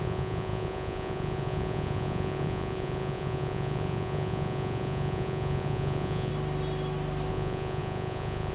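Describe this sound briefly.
Alexander Dennis Enviro200 bus's diesel engine and automatic gearbox heard from inside the passenger saloon.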